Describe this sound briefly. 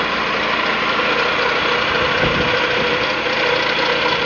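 Portable sawmill's 27 hp twin-cylinder Kohler petrol engine running steadily under load as its saw blade cuts through a cypress macrocarpa log.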